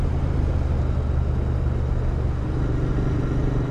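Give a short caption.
Royal Enfield Interceptor 650's parallel-twin engine running steadily under way, heard from the rider's helmet camera over an even rush of wind and road noise.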